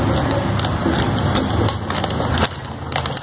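Handling noise from a purse's plastic-wrapped shoulder strap and metal buckle being worked by hand: rustling and crinkling, with a few light clicks in the second half.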